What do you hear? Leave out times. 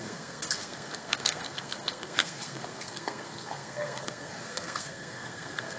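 Shetland sheepdog eating from a plastic bowl.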